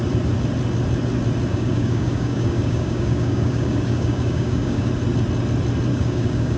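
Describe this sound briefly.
York gas furnace running steadily while it fires: a constant low hum with an even rush of air from the draft inducer fan and burners.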